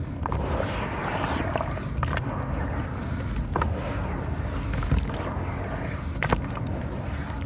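Charcoal sand-cement mix crumbled and kneaded by hand in a tub of water: crumbs trickling and splashing into the water, then wet squelching and sloshing of the mud, with a few sharp crackles.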